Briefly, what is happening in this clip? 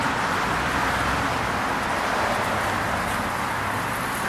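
Car engine and traffic noise.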